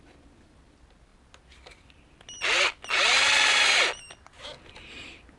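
Small cordless electric screwdriver driving a tie-rod screw: a brief blip, then about a second of steady running that rises in pitch as it spins up and falls as it stops.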